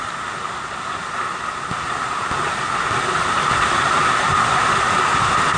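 Small waterfall pouring into a rock pool: a steady rush of water that grows a little louder after a couple of seconds.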